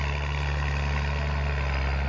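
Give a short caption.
John Deere 7810 tractor's six-cylinder diesel engine running steadily under load while it pulls a planter across the field, with a deep, even hum.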